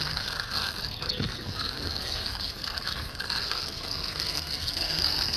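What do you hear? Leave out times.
Bicycle freewheel ticking steadily as the bike coasts, over outdoor background noise.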